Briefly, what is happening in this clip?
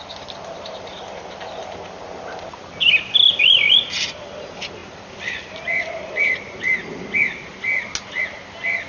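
Small songbird singing.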